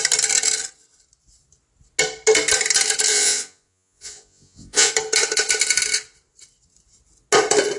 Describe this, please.
Sound effects > Objects / House appliances
A plastic cup dropping.